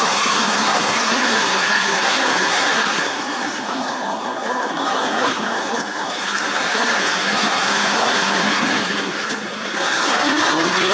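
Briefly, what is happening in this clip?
Kubota M6040 SU tractor's diesel engine running under load as its rear rotary tiller churns through wet paddy mud.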